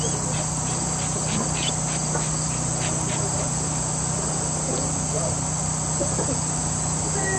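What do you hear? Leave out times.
Steady high-pitched chorus of insects, crickets among them.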